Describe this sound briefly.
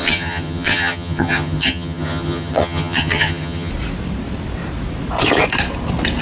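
Close-miked eating of spicy braised fish: chewing and biting with small wet crackles, and sharp clicks from a spoon and chopsticks against the tray.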